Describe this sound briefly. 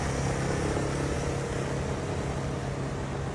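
Traffic passing on wet city streets, a steady hiss of tyres with engine hum, and indistinct voices of people nearby.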